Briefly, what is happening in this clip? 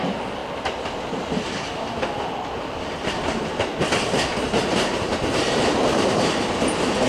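Electric commuter train running on track.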